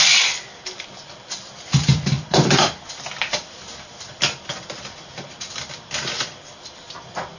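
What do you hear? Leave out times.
Handling and prying of a laptop's plastic case.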